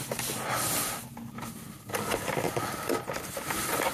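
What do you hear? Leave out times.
Plastic clicks and rattles of a Maxell cassette being loaded into a Riptunes portable cassette recorder and its door shut.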